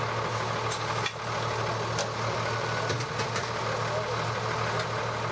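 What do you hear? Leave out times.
A fire truck's diesel engine idling with a steady low hum.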